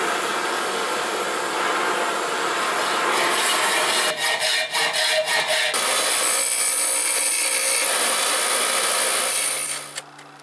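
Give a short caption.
Oxy-acetylene cutting torch flame hissing steadily as it heats a quarter-inch steel threaded rod for bending.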